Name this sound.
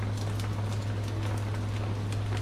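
grill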